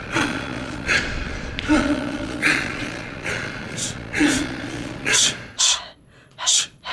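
A man's heavy rhythmic breathing: sharp gasps about once a second, several with a short voiced grunt. Near the end they turn into louder, hissing breaths with quiet between them.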